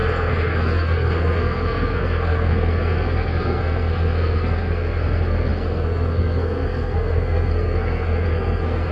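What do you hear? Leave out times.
Steady low engine drone from a large container ship's diesel engines and its escort tug, with a constant hiss over it.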